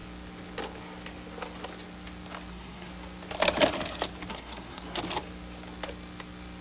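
Scattered light clicks and handling noises over a steady low hum, with the loudest cluster of clicks a little over halfway through.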